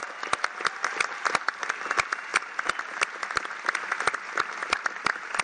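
Large crowd applauding steadily, with many individual sharp claps standing out.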